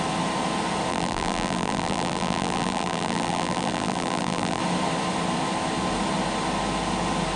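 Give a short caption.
Steady hum and hiss of a MIG/MAG welding machine's cooling fan running while the machine stands switched on.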